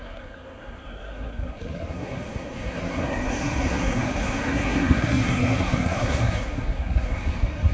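Toyota Fortuner SUV's engine working hard as it drives through soft sand dunes, a steady drone that swells louder about one and a half seconds in, then eases a little near the end.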